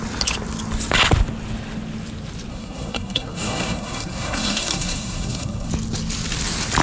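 Footsteps crunching and rustling through dry leaf litter and twigs, with a loud crunch about a second in and another just before the end.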